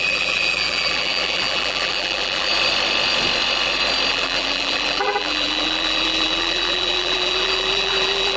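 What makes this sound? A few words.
car engine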